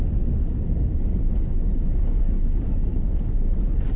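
Jet airliner cabin noise as the plane rolls along the ground just after landing: a loud, steady low rumble of engines and wheels, with a couple of faint clicks or rattles near the end.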